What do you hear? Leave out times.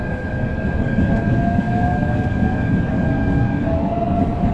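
Electric multiple-unit train pulling away from a station and accelerating: the traction motors' whine climbs steadily in pitch over the rumble of the running gear, which slowly grows louder.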